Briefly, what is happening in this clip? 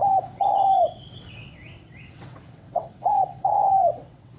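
Spotted dove cooing.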